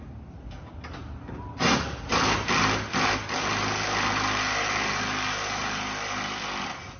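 Cordless impact wrench on a long extension, working on the exhaust bolts under a car: a few short bursts about one and a half seconds in, then one run of several seconds that stops near the end.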